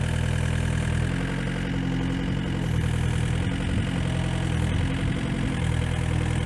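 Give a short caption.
Yanmar four-cylinder diesel engine of an IHI 55N2 mini excavator running steadily at idle.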